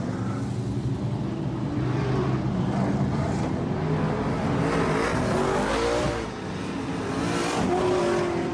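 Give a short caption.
Race car engines on a dirt oval, revving up and falling off again and again as the cars run laps.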